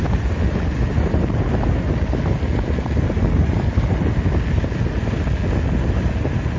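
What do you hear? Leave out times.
Wind rushing over the microphone of a camera on a moving bicycle: a loud, steady rumble.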